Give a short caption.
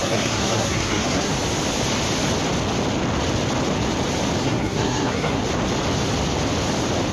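Steady, loud rush of wind over the microphone of a Yamaha R15 V3 motorcycle ridden in sixth gear at about 90–106 km/h, with the bike's engine running under it.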